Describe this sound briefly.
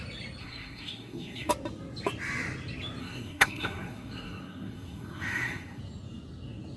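Birds chirping and calling on and off throughout, with a few sharp metallic clinks of a spoon against a stainless steel plate.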